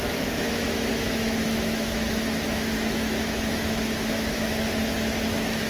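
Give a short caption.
A steady mechanical hum with a constant low drone and a fainter higher tone, unchanging throughout.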